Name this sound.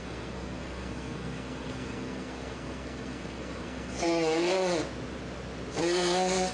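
nose blowing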